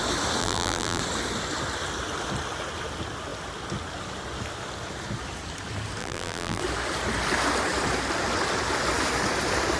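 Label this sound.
rain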